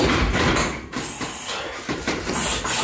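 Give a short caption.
A man breathing hard, with loud ragged gasps of breath, winded from hard heavy-bag work.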